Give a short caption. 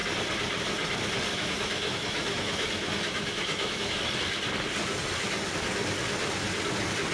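Steam locomotive running under way, heard from its own footplate: a steady, loud din of exhaust, steam and running gear on the rails.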